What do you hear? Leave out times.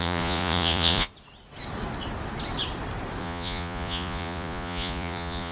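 Songbirds chirping and trilling over a steady low outdoor rumble.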